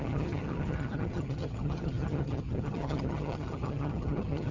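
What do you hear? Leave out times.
Wind buffeting the microphone and knobby tyres rolling and rattling over a dry dirt trail as a downhill mountain bike descends at speed.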